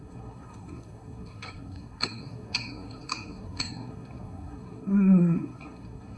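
A person chewing a bite of thick cheese deep-dish pizza, with soft wet mouth clicks every half second or so. About four and a half seconds in comes the loudest sound, a short hummed "mm" falling in pitch.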